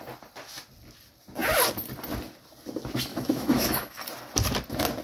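Fabric backpack being unzipped and rummaged through: a zipper and the rustling and scraping of things being pulled out of the bag, in irregular bursts.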